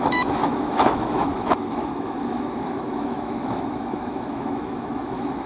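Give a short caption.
Steady hum of a distant motor.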